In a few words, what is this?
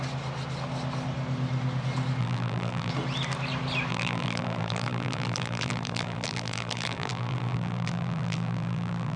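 engine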